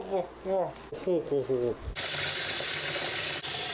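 Muffled voice sounds, then from about two seconds in a steady rush of tap water running into a plastic-lined basin, filling it for hydro dipping.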